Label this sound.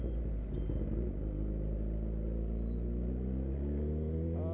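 motorcycle engine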